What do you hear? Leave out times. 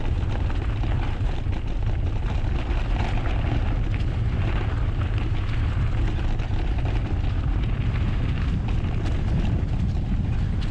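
Wind buffeting an action camera's microphone with a steady low rumble, over the tyre noise and frequent small clicks and rattles of a mountain bike riding along a trail.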